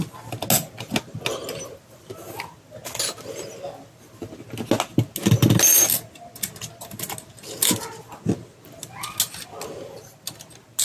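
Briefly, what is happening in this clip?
Plastic and metal parts of a Canon i-SENSYS LBP6670dn laser printer's fuser unit clicking, knocking and rattling as it is taken apart by hand.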